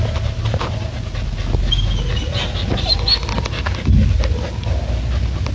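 Doodle dogs panting while they wrestle and play, with a few short high-pitched squeaks in the middle. A single sharp thump about four seconds in is the loudest sound.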